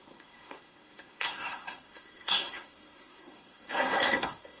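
Two sharp metallic clicks about a second apart, then a short scraping knock near the end: a headspace gauge going into the chamber of a Savage Model 111 rifle action with a .458 Winchester Magnum barrel, and the bolt being worked against it. The bolt does not close on the gauge, so the headspace is set too tight.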